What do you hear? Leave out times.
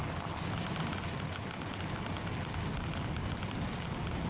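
Wind buffeting the camera microphone as it moves along the path.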